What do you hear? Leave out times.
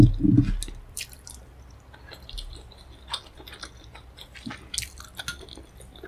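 Close-miked chewing of a mouthful of rice and tomato stew, with many sharp wet mouth clicks and smacks.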